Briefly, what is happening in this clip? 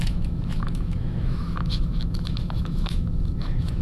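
Rustling and scraping of a paper pattern piece and fabric folded into four layers as they are smoothed and pinned together.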